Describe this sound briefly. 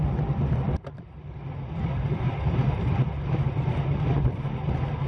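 Steady wind rush buffeting the microphone of a bicycle-mounted camera riding at about 25 mph, heavy and low.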